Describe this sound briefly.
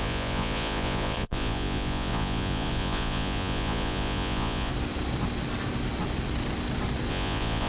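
Crickets and other insects trilling in a steady, high-pitched chorus.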